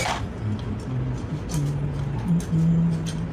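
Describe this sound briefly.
Scattered metallic clicks and clinks of hand tools, bolts and metal parts as a small gasoline generator engine is taken apart.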